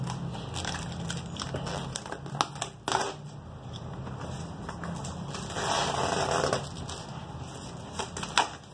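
Clear plastic film crinkling and crackling as it is handled and pulled, with scattered sharp clicks and rustles.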